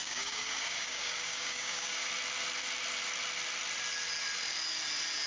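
Ryobi angle grinder switching on about a third of half a second in, its whine rising as the motor spins up, then running steadily as it grinds an aluminium engine-mount plate clamped in a vise to shape.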